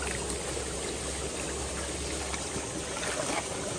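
Shallow stream water running steadily, with light splashes as hands stir the muddy water to drive fish into a push net.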